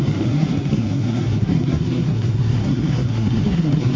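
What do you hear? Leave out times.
Steady cabin noise inside a Boeing 777-300ER in flight: the low, even roar of its GE90 engines and the airflow over the fuselage, heard at a window seat during the descent.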